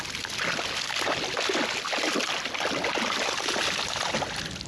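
A hooked trout thrashing at the water's surface, a run of quick irregular splashes and sloshing.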